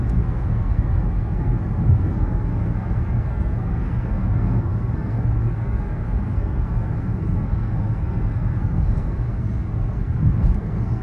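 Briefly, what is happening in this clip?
Road and tyre noise inside a moving car's cabin.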